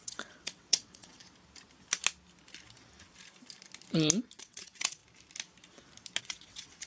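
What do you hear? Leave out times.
Plastic clicks, ticks and snaps of a Transformers Bumblebee action figure's ratchet joints and panels being worked by hand, irregular with short gaps.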